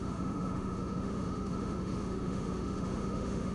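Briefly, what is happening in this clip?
Small outboard motor putting steadily almost at idle, pushing the boat slowly along while trolling.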